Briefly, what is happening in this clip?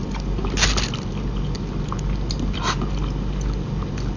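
Crab shells cracking and being pulled apart by hand, with crunching and chewing as the crab is eaten: scattered sharp cracks.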